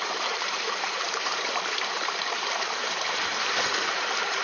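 Shallow creek water flowing and trickling steadily.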